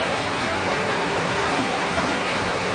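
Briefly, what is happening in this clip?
Freight train of gas tank wagons rolling past at a steady pace, its wheels running on the rails, loud and even throughout.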